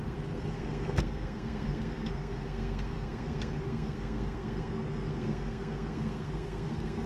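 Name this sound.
wind noise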